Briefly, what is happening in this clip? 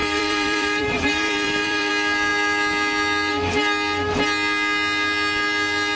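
Electric interurban car's horn blowing the grade-crossing signal, heard from inside the cab: a steady single-pitched horn in a long, long, short, long pattern.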